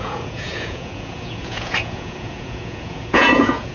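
Atlas stone landing on a steel crossbar: one sharp hit a little past three seconds in, with a brief metallic ring that fades quickly.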